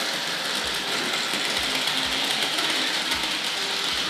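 Hornby Dublo 3-rail model locomotive running along the track under power, its electric motor and wheels making a steady whirr, with irregular soft low knocks.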